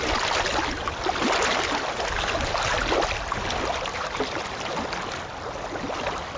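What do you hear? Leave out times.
Water lapping with wind.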